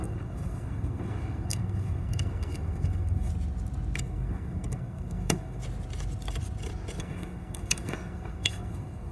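Small metallic clicks and ticks of a screwdriver working the tiny screws that hold an optical encoder's reader in place, a few sharp clicks standing out over a low steady hum.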